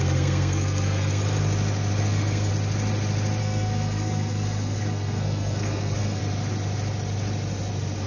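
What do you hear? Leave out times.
Heavy farm machinery engines running with a steady deep hum, the pitch shifting a few times.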